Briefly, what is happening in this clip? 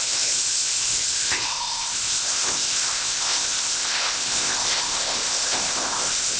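Standing NSWGR 38 class Pacific steam locomotive 3801 in steam, giving off a steady high hiss of escaping steam.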